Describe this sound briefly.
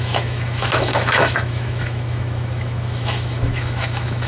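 Paper handling: a handful of short rustles as the pages of a photo book are turned and handled, over a steady low hum.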